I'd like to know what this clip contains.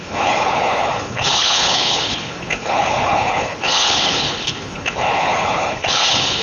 Sound effects > Human sounds and actions
The sound of breathing while wearing a Canadian C3 gas mask, featuring the distinctive inhale/exhale valve sound, recorded by me using a Logitech G533